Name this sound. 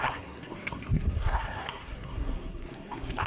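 water splashing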